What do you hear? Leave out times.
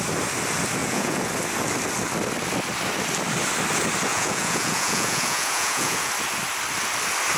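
Sea waves washing against shoreline rocks, a steady surging wash.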